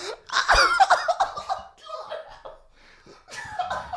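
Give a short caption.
Several men laughing hard in irregular bursts.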